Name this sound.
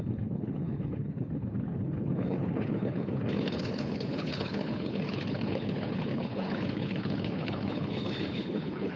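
bamboo train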